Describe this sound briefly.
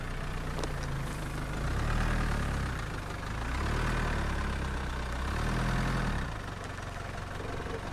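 A van's engine idling, a steady low rumble that swells a little now and then.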